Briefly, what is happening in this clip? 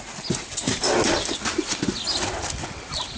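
Hoofbeats of a young Trakehner horse moving loose on a sand arena: a running series of dull hoof falls on soft footing.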